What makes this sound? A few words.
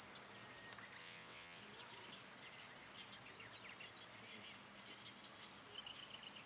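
insect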